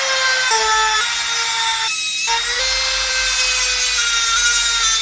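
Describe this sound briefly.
A hand-held rotary tool with a sanding drum runs at high speed, sanding a block of wood. It makes a steady high whine whose pitch dips a little as the drum bears on the wood.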